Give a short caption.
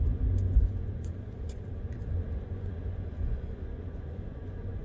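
A car rolling slowly forward, heard from inside the cabin: a steady low rumble of engine and tyres, with a few light clicks and rattles.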